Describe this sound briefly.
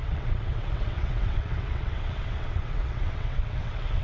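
Large articulated farm tractor's diesel engine running steadily, a continuous low rumble, with wind buffeting the microphone.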